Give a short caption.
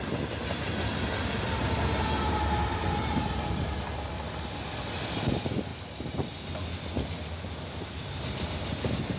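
Long mixed freight train passing at speed: a steady rumble and rhythmic clatter of steel wheels on rail joints as tank cars, autoracks and boxcars roll by, swelling and easing slightly as the cars pass.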